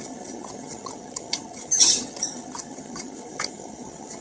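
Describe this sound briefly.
Chinchilla nibbling and chewing a stalk of Timothy hay: faint, quick crunching clicks.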